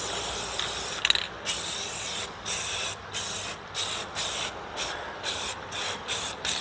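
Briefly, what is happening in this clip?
Aerosol spray-paint can sprayed in a rapid series of short hissing bursts, a few held longer.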